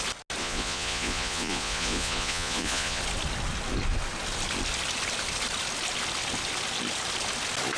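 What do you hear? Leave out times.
Water running and trickling steadily onto rocks, with scattered small knocks and rustles.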